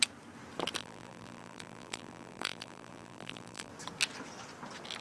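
Footsteps in Fabulicious POISE-501 5-inch stiletto mule slides on concrete: sharp, irregularly spaced heel clicks, some loud and some faint.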